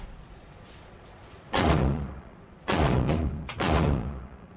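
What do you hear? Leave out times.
Gunshots in an indoor shooting range.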